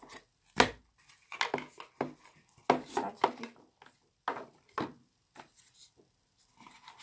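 Cardboard packaging of an earbuds box being handled: irregular taps, knocks and light rustling, the sharpest knock about half a second in.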